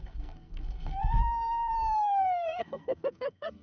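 A woman's long, high-pitched squeal of excitement, held for about a second and a half and falling in pitch at the end, followed by short bursts of laughter.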